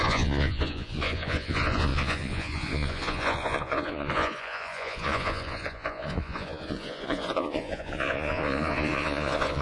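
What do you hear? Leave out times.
Mountain bike being ridden along a trail: continuous tyre and ride noise that rises and falls.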